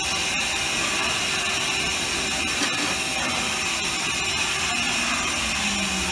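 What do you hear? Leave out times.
Mazak Quick Turn Nexus 350 CNC lathe powered up and running.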